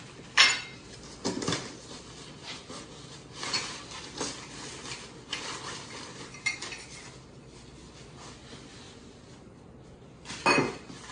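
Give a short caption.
Metal roof-rack parts and loose bolt hardware being handled: scattered clinks and knocks, some ringing briefly, with a few louder knocks.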